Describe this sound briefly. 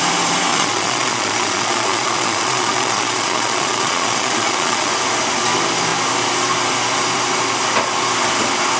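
Steady electric machine hum that holds an even level throughout.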